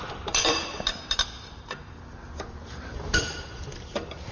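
Scattered metallic clinks and taps of a socket, extension and ratchet being fitted onto 17 mm bolts on an engine block, with one sharper click about two-thirds of the way through.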